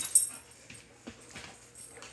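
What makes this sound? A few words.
dog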